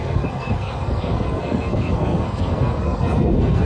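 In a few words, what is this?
traffic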